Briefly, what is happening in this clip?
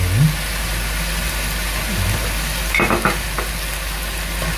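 Cabbage and meat frying in a wide pan.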